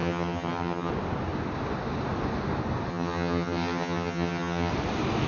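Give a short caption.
Ocean surf breaking and washing in a steady rush, with wind on the microphone.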